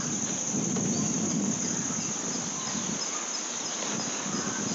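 Insects, likely crickets, keep up a steady high-pitched drone. Under it a low rumble swells and fades.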